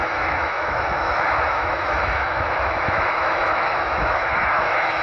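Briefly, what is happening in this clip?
Airbus A319 jet engines running as the airliner rolls along the runway: a steady rush of jet noise with a faint high whine.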